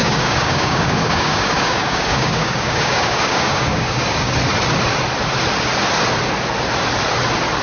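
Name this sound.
wind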